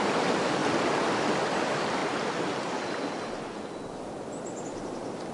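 Shallow forest stream running, a steady rush of water that fades down about three and a half seconds in to quieter ambience with a few faint high chirps.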